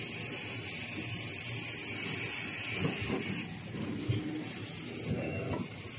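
V-fold facial tissue production line running: a steady machine hiss with an even mechanical clatter, and a few sharper knocks around the middle.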